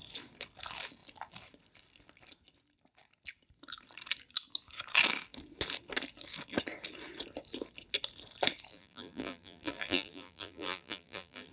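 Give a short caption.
Close-up crunching and chewing of crispy pizza crust, bite after bite in clusters with a few brief pauses.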